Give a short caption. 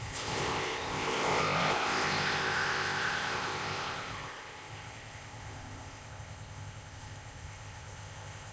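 1986 Audi 4000CS engine idling after a cold start.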